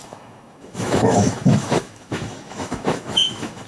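A dog making a few short, low vocal sounds about a second in, after a brief cough at the very start.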